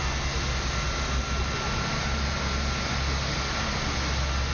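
A heavy engine running with a steady low rumble, under a constant even hiss.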